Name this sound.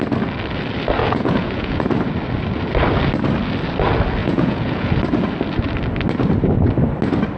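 fireworks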